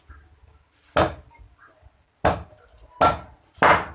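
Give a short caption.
Meat cleaver chopping raw chicken on a wooden chopping block.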